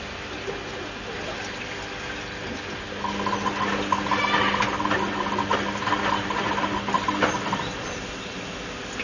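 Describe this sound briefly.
Beko front-loading washing machine with water trickling and sloshing inside.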